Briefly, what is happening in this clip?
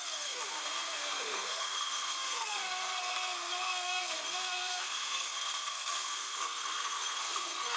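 Cordless circular saw cutting plywood. The motor's whine sags and recovers as the blade loads up in the cut.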